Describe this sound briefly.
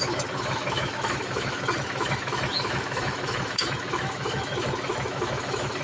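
Sonalika DI 745 III Sikander tractor's diesel engine idling steadily with an even low rhythmic knock, and a few light clicks here and there.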